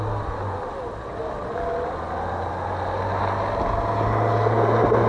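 Chevrolet Niva SUV's engine running as the vehicle drives toward the listener, growing steadily louder.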